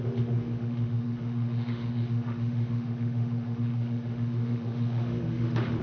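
Steady low hum, like an appliance or mains hum in the room, with a few faint small clicks over it.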